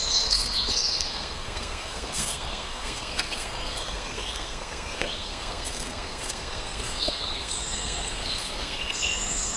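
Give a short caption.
Small birds chirping now and then over a steady background hiss, with a few faint clicks.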